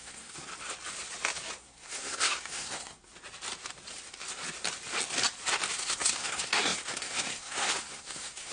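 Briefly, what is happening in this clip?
Foam packaging being pulled off and unwrapped from an RC wheel: continuous crinkling and rustling with irregular crackles.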